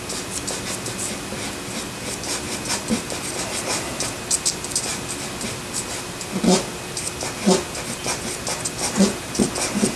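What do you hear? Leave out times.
A fine brush stroking and dabbing charcoal on drawing paper: quick, faint scratchy strokes.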